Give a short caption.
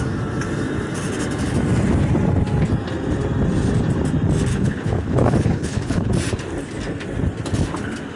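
Column of military vehicles driving past, a loud continuous rumble with scattered sharp knocks.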